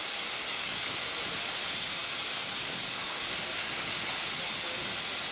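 Steam hissing steadily from a steam locomotive, an even, unbroken hiss.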